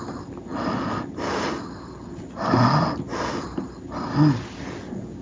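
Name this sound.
breathing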